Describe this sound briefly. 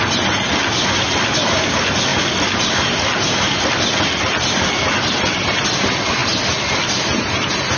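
Eraser packaging machine running steadily: a continuous dense mechanical clatter of fast, closely spaced ticks.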